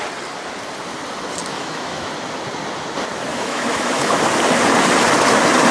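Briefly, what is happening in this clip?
Shallow rocky creek running over stones.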